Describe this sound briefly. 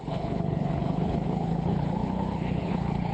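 Go-kart engine heard from the driver's seat while racing, its pitch rising and falling through the corners and straights.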